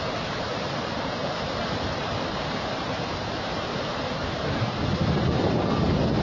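Brown floodwater of a river in spate rushing past in a steady, loud roar of water, growing louder about four and a half seconds in.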